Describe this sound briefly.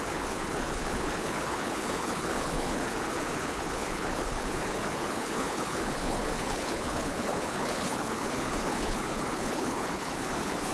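Fast mountain river rushing over rocks and riffles.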